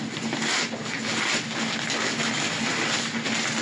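Nylon stuff sacks and bivy fabric rustling as they are handled and opened, with a few louder crinkles about a second, a second and a half and two and a half seconds in.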